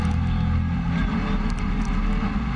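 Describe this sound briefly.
Side-by-side UTV engine running under way off-road, its pitch rising and falling with the throttle over a steady low rumble.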